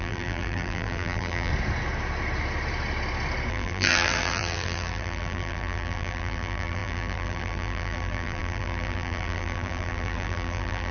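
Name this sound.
truck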